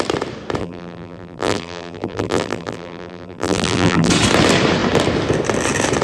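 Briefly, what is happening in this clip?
Fireworks going off.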